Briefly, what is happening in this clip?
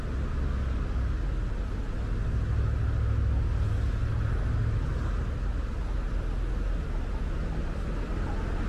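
Steady road noise of a car driving, a continuous low rumble of tyres and engine.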